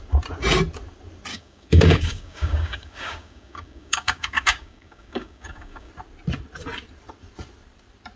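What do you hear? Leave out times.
Hard objects being handled and set down: scattered knocks and rubbing.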